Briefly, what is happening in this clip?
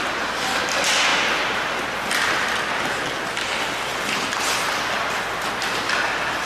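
Ice hockey play: skate blades scraping and hissing across the ice in repeated strokes, with sticks and puck knocking now and then.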